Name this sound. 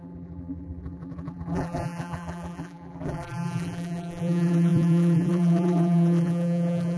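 chainsaw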